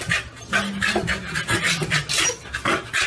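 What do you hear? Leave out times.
A corgi panting quickly over and over.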